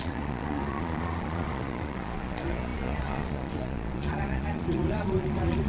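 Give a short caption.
A motorcycle engine running at a steady idle.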